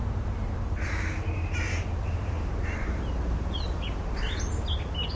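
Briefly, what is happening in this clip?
Rook cawing: a series of harsh caws.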